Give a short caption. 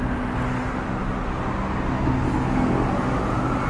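Steady road traffic from a busy road below, with a siren wailing slowly.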